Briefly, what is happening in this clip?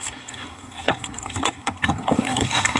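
Water poured from a plastic bottle into a plastic cup, among clicks and crinkles of the bottle being handled.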